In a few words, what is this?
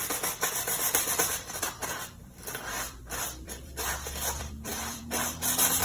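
paintbrush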